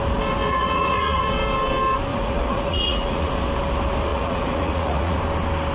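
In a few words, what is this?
car horn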